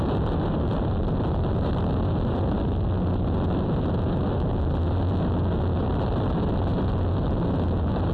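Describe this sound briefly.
Loud, steady whir of a quadcopter drone's motors and propellers, picked up by the camera on the drone itself.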